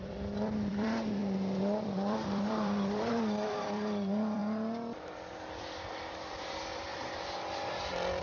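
Rally car engine at high revs passing close, its pitch wavering up and down as the throttle is worked on loose gravel. About four and a half seconds in, the sound cuts abruptly to another rally car's engine farther off, with a steadier note.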